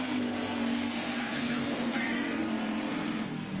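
Race cars' engines running hard as the field circles the track, a loud steady drone that sags slightly in pitch near the end.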